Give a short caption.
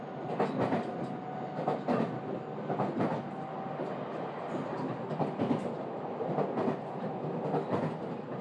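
Running noise heard inside the passenger car of a JR West 227 series electric train: a steady rumble with wheels clacking over rail joints.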